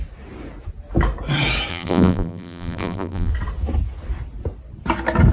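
Handling noises from things being picked up off a carpeted floor: a rustle and a sharp knock about two seconds in, then softer scattered rustling.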